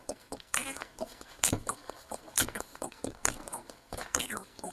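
A sheet of paper being creased and handled by fingers as an origami boat is folded: irregular crisp crackles and light taps, several a second.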